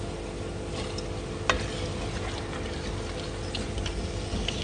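Gulab jamun frying gently in oil, with scattered small crackles and ticks from the oil, as a metal slotted spoon lifts the fried balls out of the wok. A sharp click comes about one and a half seconds in.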